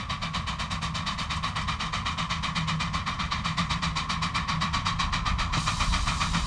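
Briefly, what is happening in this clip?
A 7½-inch-gauge ride-on miniature train approaching.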